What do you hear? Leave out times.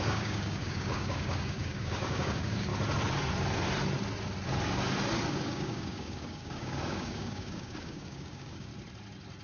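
1970 Ford F250's engine running with the hood up while the carburetor is worked by hand, speeding up and settling back several times.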